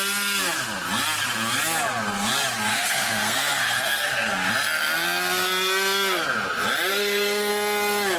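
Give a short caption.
Small engine revving up and down over and over, held briefly at high revs a few times before dropping back.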